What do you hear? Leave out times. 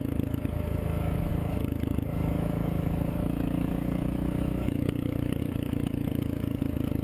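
Motorcycle engine running while riding on a gravel road, its note stepping up and down in pitch several times with throttle and gear changes, over a rough rumble of tyres on gravel.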